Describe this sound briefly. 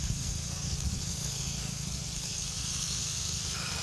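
Pork slices sizzling on the hot dome of a mukratha grill pan over a charcoal stove.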